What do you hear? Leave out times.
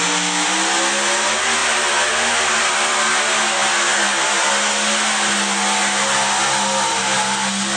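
A competition pulling vehicle's engine revving up sharply.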